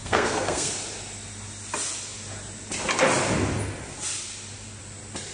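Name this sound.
welding machine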